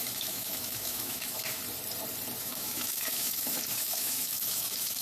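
Chopped garlic sizzling in hot mustard oil with nigella seeds and dried red chillies in a non-stick kadai. A wooden spatula stirs it and clicks now and then against the pan, and the sizzle grows a little louder from about three seconds in as it is stirred.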